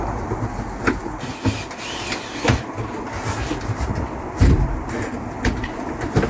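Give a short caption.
Light clicks and knocks of a wooden wardrobe door being worked on its clip-on concealed hinges.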